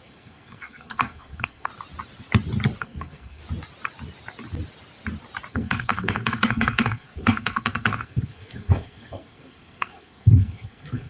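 Mechanical keyboard with red switches being typed on: scattered keystrokes, then a fast flurry of keys about six seconds in. A heavier thump comes near the end.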